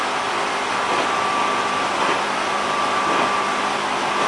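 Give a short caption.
JR 205 series 600 electric commuter train running at steady speed, heard from inside the passenger car.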